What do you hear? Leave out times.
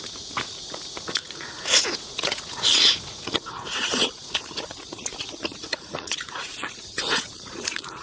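Close-miked eating: biting into and chewing soft glutinous rice snacks, a multigrain rice ball studded with red beans, peanuts and raisins, with irregular mouth clicks and a few louder smacks.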